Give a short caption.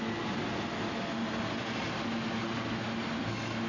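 R160 New York City subway cars rolling slowly along an underground platform: a steady low hum over the rumble of the train, with a motor whine that falls slowly in pitch.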